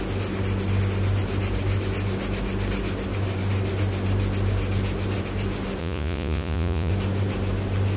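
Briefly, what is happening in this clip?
Colored pencil scratching on paper in quick back-and-forth shading strokes, continuous throughout, over a steady low electrical hum.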